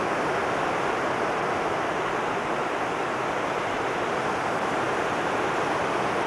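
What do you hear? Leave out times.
A waterfall's water pouring steadily over rocks, a continuous rush with no change in level.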